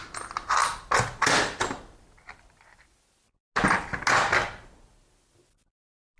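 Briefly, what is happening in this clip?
Metal tool-chest drawers sliding open and shut on their runners, in about four separate bursts of clunks and knocks.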